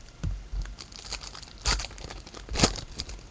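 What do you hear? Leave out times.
Foil wrapper of a 2009 Bowman Draft Picks baseball card pack being torn open and crinkled.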